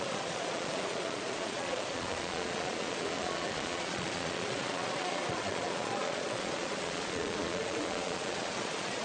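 Steady, reverberant indoor pool-hall noise during a water polo game: a continuous wash of water splashing and crowd hubbub, with faint distant voices and shouts.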